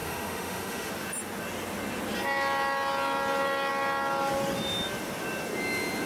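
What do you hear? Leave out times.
Freight locomotive air horn sounding four long chord blasts.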